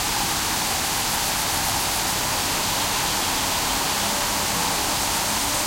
Semi desert insects ravens birds quiet with bad mic noise BADLANDS AB 190818
Very quiet ambience, hot, desert, wind, insects. Stereo spaced EM172s.
ambience, wind, insects, desert